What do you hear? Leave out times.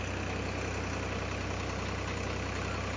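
Agri King 2055 tractor's diesel engine running steadily at about 1300 rpm, driving a PTO-powered round baler as it picks up straw.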